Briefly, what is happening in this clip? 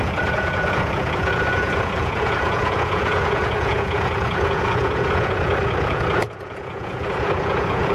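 A fire truck's engine running steadily, with a low hum and steady whining tones.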